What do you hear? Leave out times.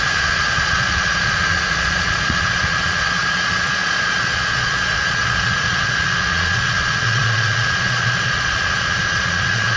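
Creality Falcon 2 diode laser cutter running a cut through a 2x4.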